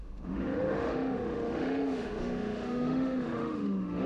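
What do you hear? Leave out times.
Unlimited-class Formula Offroad buggy's engine revving hard under load as it climbs a steep gravel hill on paddle tyres, the revs rising and falling again and again with longer stretches held high.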